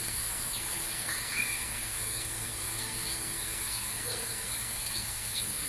Hsing Tian Kong - In the hall of the temple
In the hall of the temple, The sound of the fan, Birds, Sony PCM D50 + Soundman OKM II
台北市 (Taipei City), 中華民國, 22 June 2012, ~07:00